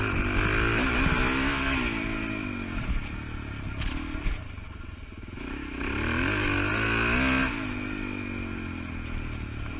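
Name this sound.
dirt bike engine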